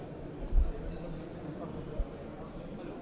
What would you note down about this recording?
Mayor of Nürnberg, Dr. Ulrich Maly @ AEG